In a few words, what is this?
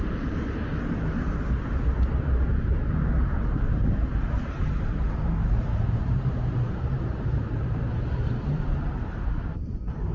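traffic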